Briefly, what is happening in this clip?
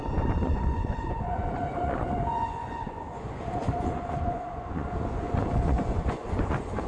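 Moving passenger train with a low rumble and scattered rail clicks.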